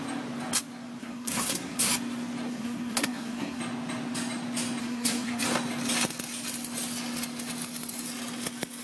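Stick-welding arc of a 6010 rod on quarter-inch steel plate, crackling steadily with sharp pops and snaps, over a steady low hum.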